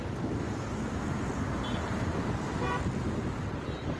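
Dense city road traffic with a steady engine and road rumble, heard from a motorbike riding in it. A brief high beep near two seconds in and a short vehicle horn toot about three seconds in.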